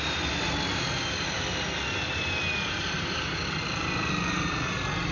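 Worx WU763 355 mm abrasive cut-off saw winding down: its motor and cutting wheel coast with a whine that falls slowly and steadily in pitch. A steady low rumble sits underneath.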